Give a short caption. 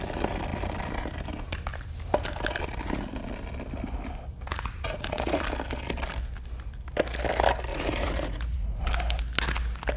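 Gauge rake pushing and spreading wet, self-levelling MMA resin over a concrete floor: irregular scraping and swishing strokes with occasional crunching clicks.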